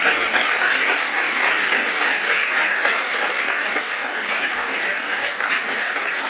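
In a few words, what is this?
audience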